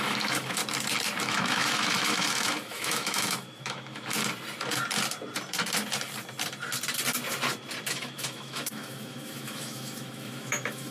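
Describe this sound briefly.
A packet crinkling as flour is poured from it into a steel bowl.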